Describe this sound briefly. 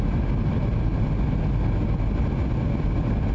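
Steady cabin noise inside a Boeing 737-800 on approach: a low rumble from its CFM56-7B turbofan engines and the airflow past the fuselage, with a faint steady whine over it.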